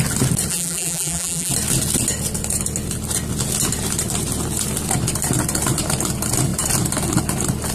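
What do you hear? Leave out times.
Metal spiral whisk beating mashed potato and eggs in a glass bowl: rapid, irregular clicking and tapping of wire against glass with a wet mixing sound.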